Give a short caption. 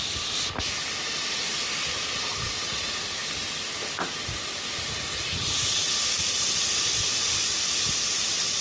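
Chopped tomatoes, onions and green chillies sizzling in oil in an aluminium pressure cooker as they are sautéed to soften, with a few sharp clicks and scrapes of stirring against the pot.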